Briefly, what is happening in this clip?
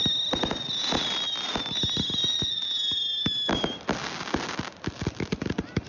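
Fireworks display with a dense, continuous run of cracks and bangs as shells and crackling stars burst.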